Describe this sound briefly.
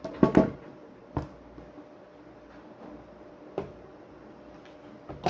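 Knocks and clatter of a car amplifier's finned aluminium heatsink casing being set down and handled on a tabletop.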